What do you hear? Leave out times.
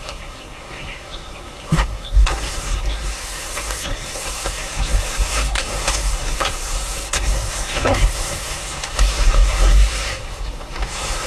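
Heavy rain and wind on the shell of a small truck camper: a steady low rumble with scattered irregular taps and knocks.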